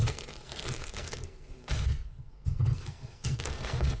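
Clear plastic bag holding plastic model kit sprues crinkling as it is handled, in several sharp rustling surges.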